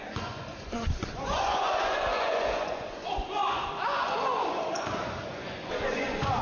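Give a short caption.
A basketball dribbled on a gym floor in repeated bounces, with sneakers squeaking in short chirps as players cut and move.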